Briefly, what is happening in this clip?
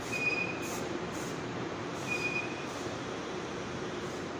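NJ Transit stainless-steel commuter train rolling along an underground platform as it slows to a stop: a steady rail rumble.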